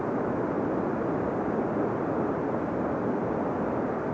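Steady rush of flowing river current, an even noise with no let-up.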